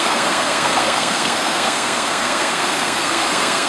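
Steady rush of water pouring down Sliding Rock's sloping rock face into the pool below.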